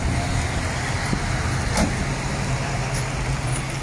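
A car engine idling with a steady low rumble, and a single short click about two seconds in.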